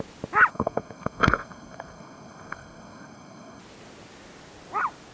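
Domestic cat meowing: one short meow about half a second in and another near the end. A sharp knock or click just under one and a half seconds in is the loudest sound.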